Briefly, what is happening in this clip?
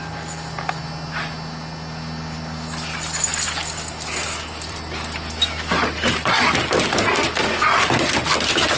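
Young dogs play-fighting on a wooden deck.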